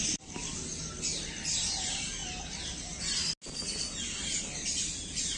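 Many small aviary birds chirping, with lots of quick, high calls overlapping. The sound cuts out abruptly twice, just under half a second in and again about three and a half seconds in.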